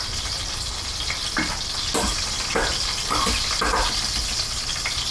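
A tilapia fillet frying in hot oil in a pan: a steady sizzle with scattered pops, about five sharper crackles in the middle.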